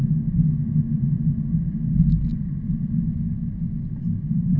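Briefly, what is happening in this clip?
Truck engine and road rumble: a steady low drone that swells and eases slowly, with a few faint ticks.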